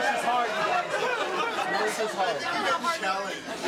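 A room full of guests talking over one another, a loud, indistinct chatter of many voices.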